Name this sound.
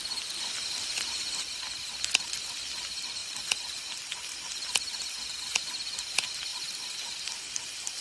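insects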